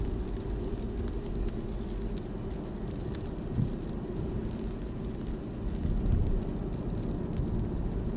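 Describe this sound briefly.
Inside the cabin of a moving 2018 Ford Mustang GT on a wet road: a steady low rumble of its V8 engine and tyre and road noise.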